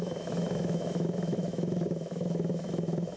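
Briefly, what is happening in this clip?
Power drill turning an auger bit, boring down through deck boards to work a hole larger.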